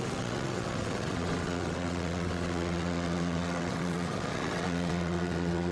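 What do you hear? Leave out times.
Engine of a Craftsman riding lawn mower running steadily as it mows.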